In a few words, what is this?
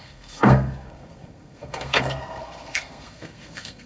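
spray can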